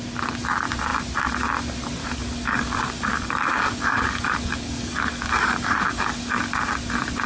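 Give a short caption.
A Brause Rose flex nib on a Jinhao x450 pen scratching across paper while writing script, in many short, irregular strokes.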